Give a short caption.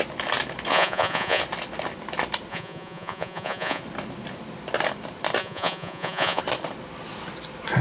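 Off-camera handling of small objects: scattered light clicks and crinkles.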